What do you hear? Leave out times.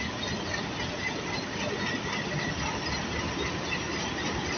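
Hitachi HBU-20 diesel-electric locomotive moving slowly past at the head of a departing train: steady engine and running-gear noise, with a faint high-pitched squeal.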